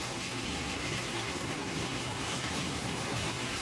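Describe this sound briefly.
Food cooking in liquid in a steel pan on the stove.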